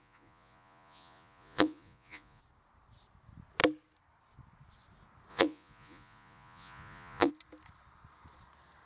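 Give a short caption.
Jersey-pattern axe chopping a notch into a log while bucking it.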